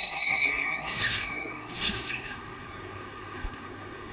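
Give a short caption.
Kitchen handling sounds: two short knocks and a brief rustle of baking paper.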